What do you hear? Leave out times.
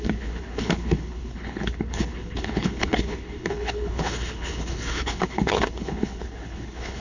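Handling noise: irregular clicks, taps and rubbing of fingers on the phone and against toy packaging, over a steady low hum.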